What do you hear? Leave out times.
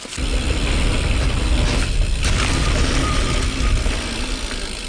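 2018 Norco Range full-suspension mountain bike descending dirt singletrack: tyres rolling and crunching over the trail with the bike rattling over bumps.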